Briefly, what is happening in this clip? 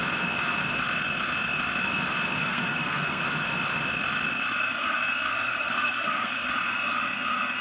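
Benchtop spindle sander running with a steady whine while spalted maple staves are held against its sanding drum.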